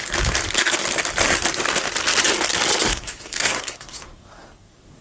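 Crinkling of a metallic anti-static bag being opened and handled to take out a hard drive, dying away about four seconds in, with a faint click near the end.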